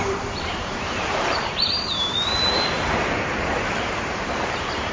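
Steady outdoor shoreline ambience of water and wind noise, with one bird call about two seconds in: a quick upward sweep that settles into a held thin whistle.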